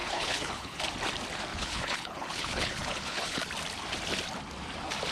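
Water splashing as people wade across a shallow, rocky river, with irregular splashes from their steps over the steady rush of the water.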